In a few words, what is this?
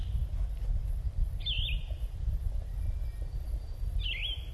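bird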